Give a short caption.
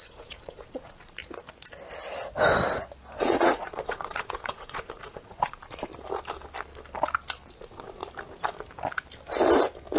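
A person chewing and biting a mouthful of thick noodles and meatballs close-up, with frequent small wet clicks and smacks.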